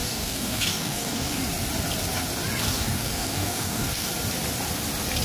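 Water spraying and splashing from a splash-pad play structure, a steady rush of noise.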